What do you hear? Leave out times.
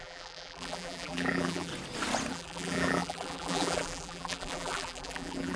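American bison bellowing.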